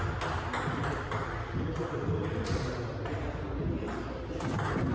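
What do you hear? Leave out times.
Table tennis ball being hit back and forth in a rally: a run of short, sharp clicks as it strikes the rubber bats and bounces on the table.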